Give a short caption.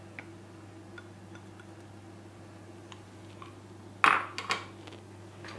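A steady low hum with two short knocks.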